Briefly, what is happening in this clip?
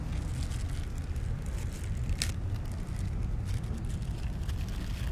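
Crinkling of a small clear plastic parts bag being handled.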